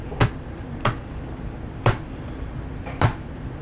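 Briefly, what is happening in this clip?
Black-capped capuchin monkey pressing keys on a MacBook Pro laptop keyboard.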